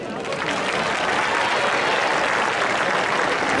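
Large audience applauding, building up quickly and then holding steady.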